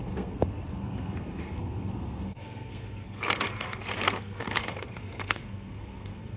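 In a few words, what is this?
plastic packaging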